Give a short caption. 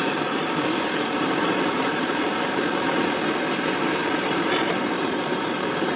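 Gas brazing torch burning with a steady rushing roar, its flame heating the copper pipe joint at the split AC outdoor unit's service valve so the leaking valve can be unsoldered and replaced.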